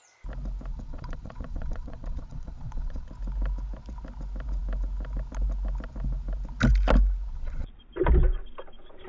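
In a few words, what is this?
underwater noise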